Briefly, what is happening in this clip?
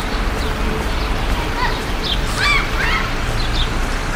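Street ambience: a steady low rumble of road traffic, with scattered short bird chirps from the trees above.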